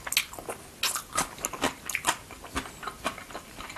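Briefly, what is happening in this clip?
Close-miked eating sounds of jajangmyeon: steady wet chewing and smacking of black-bean-sauced noodles, with crisp crunches as raw cucumber strips are bitten.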